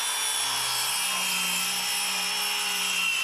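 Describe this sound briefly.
A few knocks of handling wood.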